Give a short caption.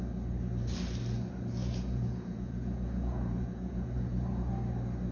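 A metal spoon scooping fine cassava starch out of a plastic bag into a bowl.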